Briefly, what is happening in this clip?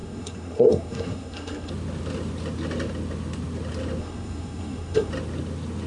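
Red plastic party cups being handled on a tall stacked-cup tower.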